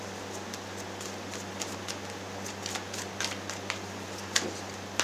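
Tarot cards being handled and shuffled by hand: scattered light, irregular clicks and flicks of card stock, over a steady low electrical hum.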